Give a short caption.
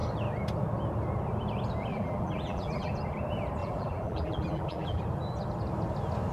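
Small songbirds chirping and singing in short, scattered calls over a steady low rush of outdoor background noise.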